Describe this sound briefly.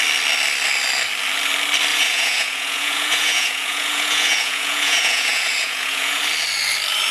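Angle grinder with a sanding disc on a backing pad, grinding the steel of a multitool hatchet and throwing sparks. The motor runs steadily, its pitch dipping and rising as the disc is pressed on and eased off, under a continuous harsh scratch of abrasive on metal.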